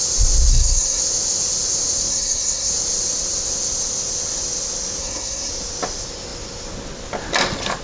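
Light clicks and taps of hands working a new rubber gasket into the grooves of a 2002 BMW 325i's metal oil filter housing, with a dull bump about half a second in and the sharpest click about seven and a half seconds in. A steady high-pitched hiss runs underneath and fades near the end.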